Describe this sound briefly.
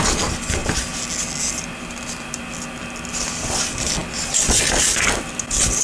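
Gloved hands handling a glossy photo print and a photobook album.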